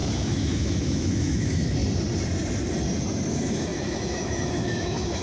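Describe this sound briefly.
Freight train cars rolling past at close range: a steady, loud rumble and rattle of steel wheels on rail.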